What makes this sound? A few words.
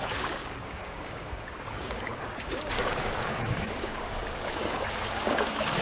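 rushing water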